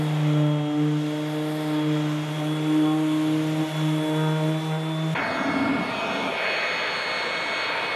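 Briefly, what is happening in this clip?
Electric belt sander running on a hardwood countertop, a steady motor hum with overtones.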